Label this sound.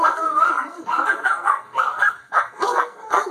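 dog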